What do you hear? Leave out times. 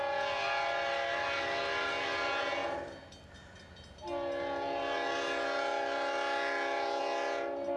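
Multi-note air horn of a Union Pacific EMD E9 diesel passenger locomotive blowing two long blasts.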